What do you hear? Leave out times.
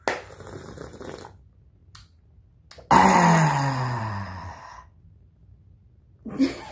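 A sip from a mug.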